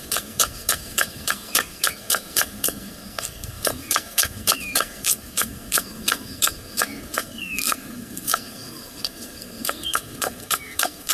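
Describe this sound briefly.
Steel cleaver striking a wooden chopping block as red onion is cut.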